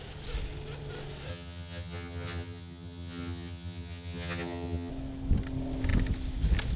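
Electric drive motor and gearbox of an RC rock crawler whining as the truck crawls slowly over rocks, the pitch steady for a while and then shifting as the throttle changes. Several sharp clicks and knocks in the second half, the tyres and chassis striking stone.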